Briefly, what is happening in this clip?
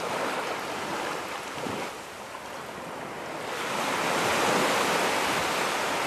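Atlantic Ocean surf breaking and washing up a beach, a steady rush of water that swells and ebbs in slow surges.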